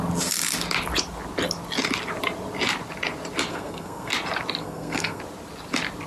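A person biting into and chewing a fresh strawberry. The chewing is faint: soft, irregular mouth clicks and smacks, about two or three a second.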